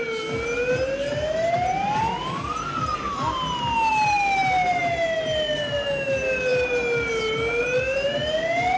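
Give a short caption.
A siren wailing.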